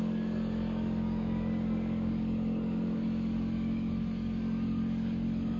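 CFMOTO CForce 450L ATV's single-cylinder engine running at steady high revs under way, its pitch holding level.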